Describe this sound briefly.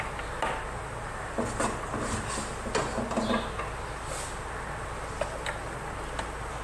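Cooked chana dal and beef being dropped into a plastic food-processor bowl.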